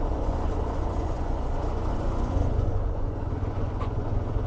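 Motorcycle engine running steadily at low speed while riding a dirt road, a low hum with road and wind noise over it.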